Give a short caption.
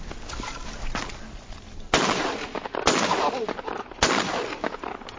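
Mallard duck call blown in two quacking runs of about ten and eight notes.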